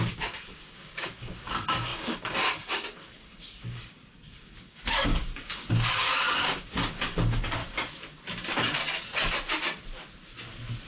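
A round wooden chabudai (low table) being handled and carried across tatami: scattered wooden knocks and clatter with rubbing and scraping, and a louder knock about four and a half seconds in followed by a second or so of scraping.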